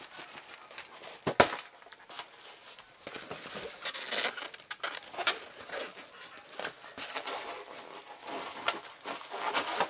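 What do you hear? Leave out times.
Hands squeezing and rubbing a large rubber balloon: irregular squeaking and crinkling rustle.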